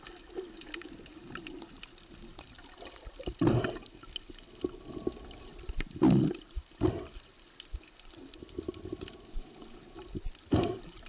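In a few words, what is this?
water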